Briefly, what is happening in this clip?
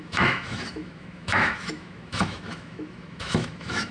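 Kitchen knife cutting through eggplant onto a wooden cutting board.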